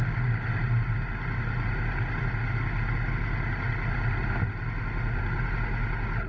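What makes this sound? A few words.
vehicle engine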